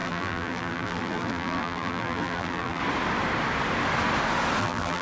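Road traffic noise: a steady hiss of car tyres on the street, growing louder in the second half as a vehicle approaches.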